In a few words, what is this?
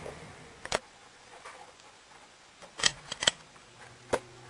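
ceiling fan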